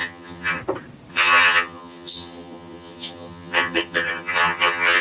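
Irregular light clicks and metallic taps from a folding e-bike's handlebar stem and quick-release clamp being worked by hand, with a short metallic ring about two and a half seconds in.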